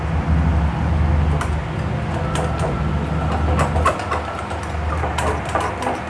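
Wire whisk beating a thick melted-chocolate, butter and cream mixture in a glass bowl: a low rhythmic churning, with light ticks of the wires against the glass from about one and a half seconds in.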